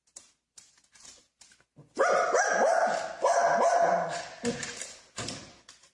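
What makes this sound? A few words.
dog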